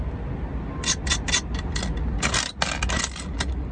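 Toy gumball machine dispensing: a quick run of sharp clicks about a second in, then a denser rattle near the middle and a few more clicks, as a gumball is released and rolls down into the dispensing door.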